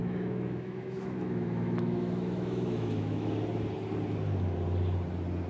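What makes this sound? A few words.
vehicle engine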